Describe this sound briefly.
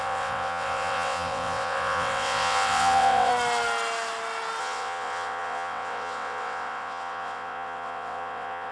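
Whine of the electric motor and 7x5 propeller of a foam RC Eurofighter Typhoon jet model in flight.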